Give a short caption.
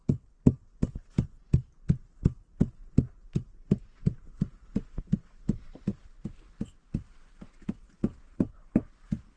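Metal pestle pounding dried herbs in a metal mortar.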